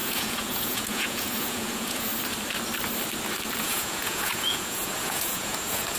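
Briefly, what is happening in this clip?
Scattered light knocks, clicks and rustles of wooden stakes being stood against a log shelter frame.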